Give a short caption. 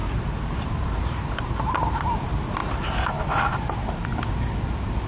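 A dog chewing a raw turkey carcass: wet tearing of meat and sharp crunches of bone.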